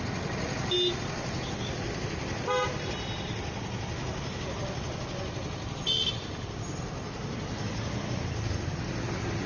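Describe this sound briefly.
Busy city road traffic: motorcycles, auto-rickshaws and cars passing with a continuous engine rumble.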